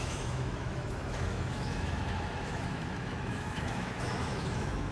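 Jeep Gladiator Rubicon driving slowly, its engine and drivetrain a steady low rumble heard from inside the cabin.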